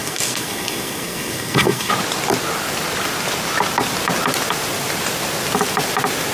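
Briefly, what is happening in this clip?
Hand-held adjustment of a video camera on its treestand mount: a scattered series of sharp clicks and small knocks, some single and some in quick clusters of three or four.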